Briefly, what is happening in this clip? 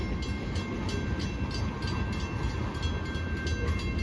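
Freight train of tank cars rolling steadily over a street grade crossing: a continuous low rumble with wheel clatter. Over it, a mechanical crossing bell rings as steady high tones.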